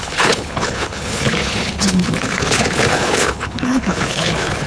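Crackling, crinkling rustles and irregular clicks of close handling and movement noise, with a couple of short murmured voice sounds about halfway through and again later.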